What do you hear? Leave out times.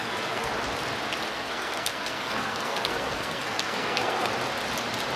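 Steady rain falling, with scattered single drops ticking sharply close by.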